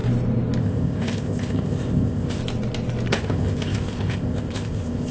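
Scattered light clicks, taps and crinkling of small parts and material being handled during a repair, over a steady low hum.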